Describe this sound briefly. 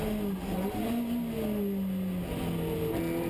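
Toyota AE86 race car's four-cylinder engine heard from inside the cabin, revving up hard through the gears.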